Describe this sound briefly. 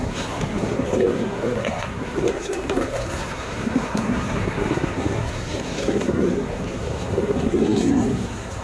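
Fancy pigeons, fantails among them, cooing over and over in low, repeated calls, with a few short clicks among them.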